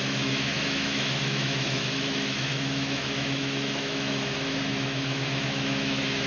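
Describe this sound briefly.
Zero-turn riding mower's engine running steadily, blades engaged, cutting grass.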